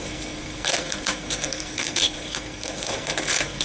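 Thin metal cutting dies, nested circle and scalloped-circle dies, clinking and sliding against each other as they are sorted by hand: a string of light, irregular clicks starting about a second in.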